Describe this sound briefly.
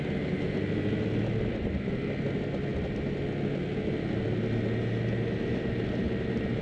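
Snowmobile engine running under way, its pitch slowly rising and falling with the throttle.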